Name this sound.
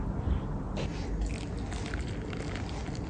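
pouring water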